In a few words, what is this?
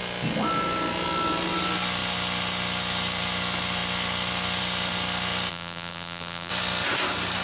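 laser cutter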